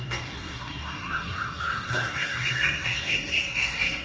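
A bird calling in rapid repeated high notes. Through the middle they climb in pitch, then they carry on at one steady pitch.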